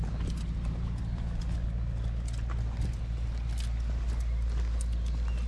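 Steady low rumble of wind buffeting a GoPro's microphone, with scattered footsteps and light knocks on a concrete breakwater over it.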